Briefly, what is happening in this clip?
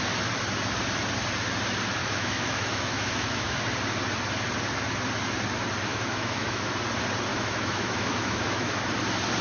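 Automatic rollover car wash gantry running over a car: rotating brushes scrubbing and water spraying over a steady motor hum.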